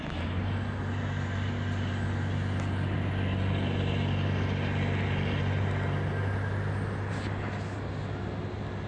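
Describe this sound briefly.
Steady low drone of heavy machinery that drops out briefly a few times.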